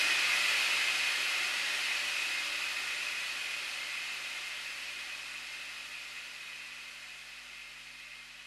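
A steady hiss that starts suddenly and slowly fades away.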